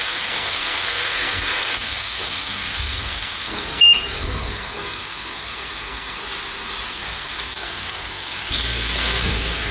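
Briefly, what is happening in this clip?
Marinated chicken breasts sizzling on a hot ridged grill pan over high heat: a steady hiss that starts suddenly as the meat goes into the pan.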